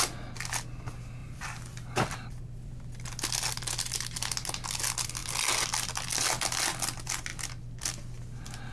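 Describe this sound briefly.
A box of Bowman's Best baseball cards and its card packs being torn open by hand: scattered sharp rips and clicks.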